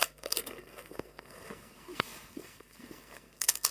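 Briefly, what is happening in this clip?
Crisp, hollow fried fuchka (panipuri) shells, filled and dipped in spiced water, being bitten and chewed.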